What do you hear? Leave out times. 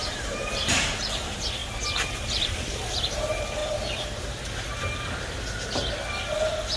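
Outdoor ambience of many small birds chirping and calling in short repeated notes over a steady low rumble.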